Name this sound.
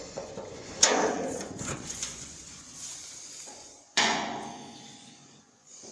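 impact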